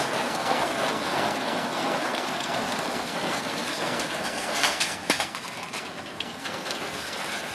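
Tractor-drawn Welger small square baler running steadily, its machinery a continuous mechanical rattle, with a few sharp clicks and knocks about four and a half seconds in.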